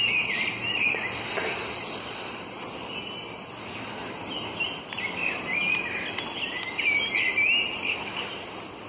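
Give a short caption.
Woodland birdsong: several small birds singing and calling, with short chirps and repeated trills, over a faint outdoor background.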